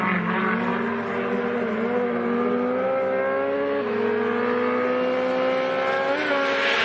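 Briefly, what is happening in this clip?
Rally cars' turbocharged four-cylinder engines at full throttle on a snow stage, one car after another.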